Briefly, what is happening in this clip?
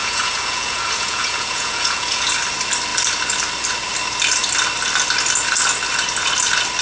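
Fuel running in a thin stream through a Dellorto carburettor jet and dripping into a plastic measuring cylinder.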